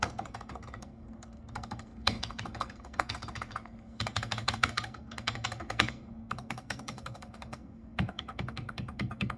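Keys of a membrane office keyboard pressed in quick runs, the long stabilized keys such as the space bar being tested, with short pauses between runs.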